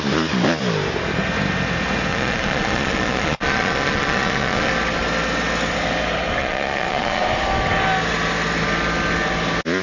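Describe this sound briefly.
Dirt bike engine revving up and down as it is ridden, pitch rising and falling with each burst of throttle.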